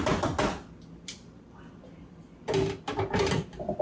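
Metal tongs and cookware clattering. There is a quick run of sharp clicks and knocks at the start, a single click a little after a second in, and another cluster of knocks about three seconds in.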